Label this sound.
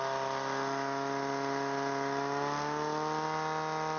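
fire pump engine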